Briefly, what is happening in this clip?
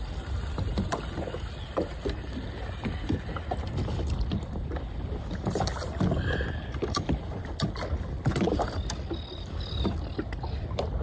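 Small boat riding on the water, with a steady low rumble of wind and water. Scattered knocks and clicks come throughout.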